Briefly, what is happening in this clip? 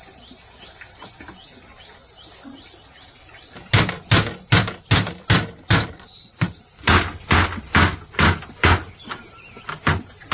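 Steady high-pitched insect chorus.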